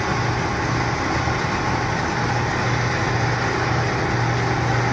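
Steady low hum of a Schweiss bifold door's electric lift motor running as it raises the door on its lift straps.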